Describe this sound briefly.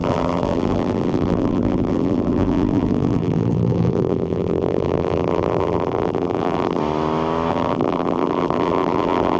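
Pit bike's 140cc single-cylinder four-stroke engine at racing speed, heard on board.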